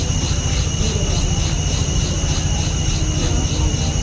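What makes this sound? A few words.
cricket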